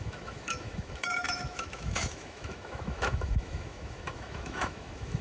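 Wind buffeting the microphone in gusts, with a few light clicks and knocks and a short ringing clink about one and a half seconds in.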